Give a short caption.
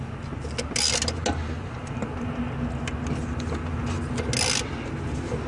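Clicks and metal clinks of a ratchet and socket working loose the EGR valve's mounting bolts.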